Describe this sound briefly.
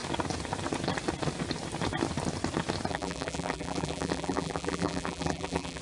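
Tomato-and-fish sauce simmering in a pan, a faint steady bubbling made of many tiny pops.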